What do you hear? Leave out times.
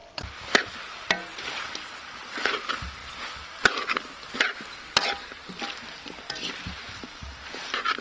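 Chicken feet and shredded galangal stir-frying in a large metal wok: a metal slotted spatula clinks and scrapes against the wok over a steady sizzle.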